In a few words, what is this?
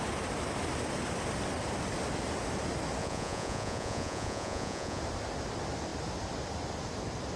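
waterfall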